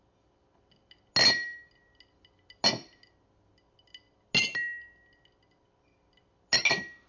Sound effects > Objects / House appliances
Glasses clink
Glasses with ice water, clinking, set down.
clink, glass, glasses, cheers, toast